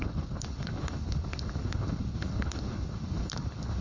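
Log campfire crackling: irregular sharp pops and snaps from the burning wood over a low rumble, with two louder pops, one just after the start and one near the end.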